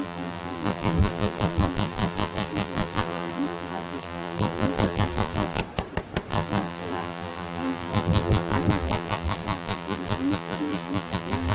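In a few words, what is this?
flock applicator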